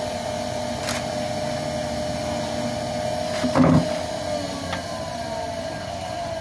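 Electric potter's wheel motor whining steadily while wet clay is pulled up on the turning wheel, its pitch sinking a little over the last couple of seconds. A single short, loud thump about three seconds in.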